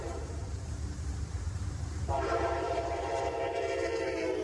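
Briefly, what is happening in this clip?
Horn of an approaching Amtrak GE P42DC diesel locomotive sounding the grade-crossing pattern.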